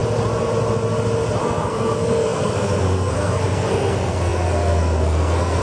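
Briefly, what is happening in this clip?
Diesel engine of a loaded Mitsubishi Colt Diesel light truck labouring up a steep, rough dirt climb, a steady deep drone.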